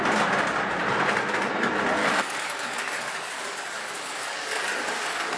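Lionel O-gauge toy train rolling on its FasTrack rails, a steady rumbling clatter of wheels on track. The sound changes abruptly about two seconds in, losing its low rumble, and a similar steady noise runs on after that.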